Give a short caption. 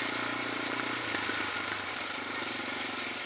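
Quad bike (ATV) engine running at riding speed, heard faintly, its note stepping up and down several times with the throttle. A few small clicks and rattles come through over it.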